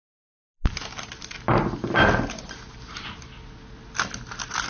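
Silence for about a second, then a block of tofu in its plastic wrap being handled on a plate: plastic crinkling among small clicks, with two sharp knocks about one and a half seconds in.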